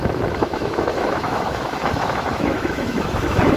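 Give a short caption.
Motorcycle engine idling.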